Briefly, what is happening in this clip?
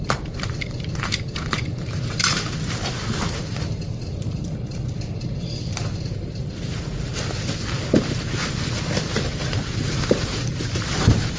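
Hands unwrapping a parcel: bubble wrap and packing tape crinkling and rustling.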